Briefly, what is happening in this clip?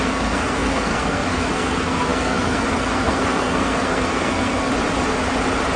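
Car engine idling steadily while waiting at a closed barrier.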